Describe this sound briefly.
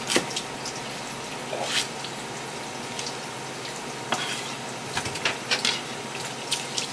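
Wet kitchen sounds of fish being prepared by hand.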